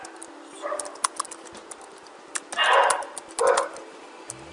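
Computer keyboard typing, a run of quick key clicks. A dog barks several times over it: once at the start, twice around two and a half to three and a half seconds in, and again near the end.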